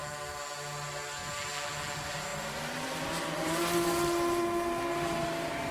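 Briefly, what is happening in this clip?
CW-10 electric VTOL drone climbing on its lift rotors, a steady many-toned hum that pulses.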